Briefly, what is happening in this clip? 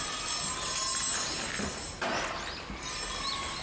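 Many stainless steel chopsticks hanging on threads jangling and clinking against one another as they swing.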